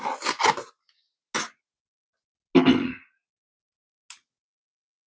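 A folding knife slicing through the sealed flap of a cardboard toy box, and the flap tearing open: a few short scraping rips in the first second or so, one louder tear near the middle, then a faint tick.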